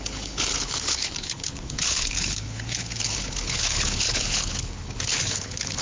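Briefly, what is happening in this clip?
A car's engine and road noise heard from inside the cabin as it drives off, with a crackling rustle that comes and goes in about three spells.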